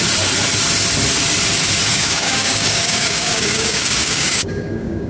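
Loud, steady rushing noise of a power tool running in a workshop; it cuts off abruptly near the end.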